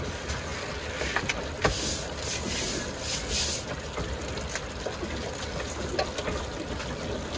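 Light taps and a brief rustle as a cardboard game board and its pieces are handled on a wooden table, the rustle about one and a half seconds in, over a low steady hum.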